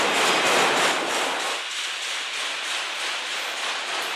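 Enclosed autorack freight cars rolling past on steel wheels: a steady rushing rumble of wheels on rail. The low end thins out about one and a half seconds in, and there is one brief sharp click near the end.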